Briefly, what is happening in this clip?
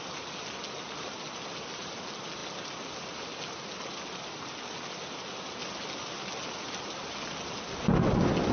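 Steady rain falling.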